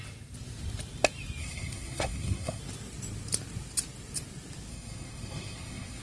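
Metal spatula scraping and clicking against a frying pan as scrambled egg is stirred, with a string of sharp, separate taps through the middle.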